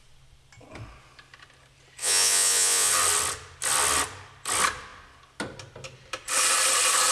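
Power tool running bolts in, in four loud bursts: one of about a second, two short ones, and a last, longer one near the end. Light clicks and knocks of handling come in between.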